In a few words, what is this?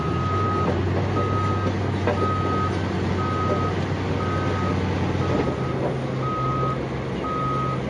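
bulldozer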